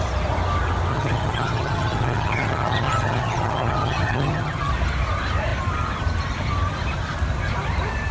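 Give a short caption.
Birds calling in the early morning.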